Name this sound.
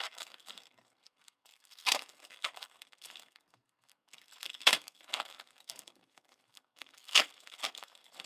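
card packaging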